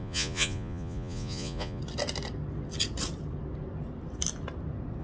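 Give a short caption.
Hands working a succulent in a small plastic pot of gritty potting mix: irregular crunches and sharp clicks of grit and plastic.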